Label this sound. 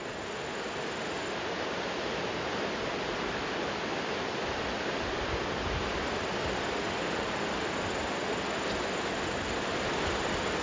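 ambient noise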